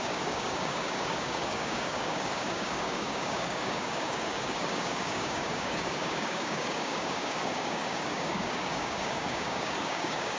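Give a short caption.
Muddy floodwater rushing down a street in a heavy rainstorm: a steady, even rush of water noise.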